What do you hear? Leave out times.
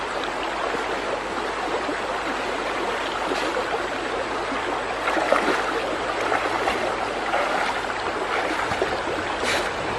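Shallow river water flowing steadily.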